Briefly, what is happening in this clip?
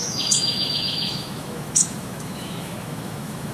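Birds chirping: short high chirps scattered throughout.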